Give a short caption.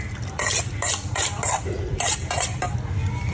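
Metal spoon scraping and clinking against a stainless steel bowl while scooping up rice.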